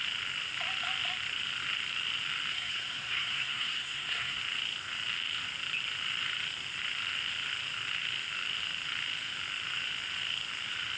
MaoPuKeng Wetland Park, Puli Township - Frog chirping
Frog chirping, Many frogs
Zoom H2n MS+XY